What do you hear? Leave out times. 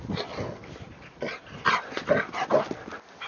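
A mixed-breed dog and a Portuguese Water Dog in rough play.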